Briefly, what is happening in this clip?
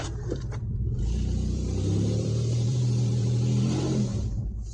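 2008 Mitsubishi Endeavor's 3.8-litre V6 engine running as the SUV crawls along a dirt trail, heard from inside the cabin.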